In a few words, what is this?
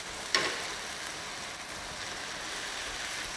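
frying food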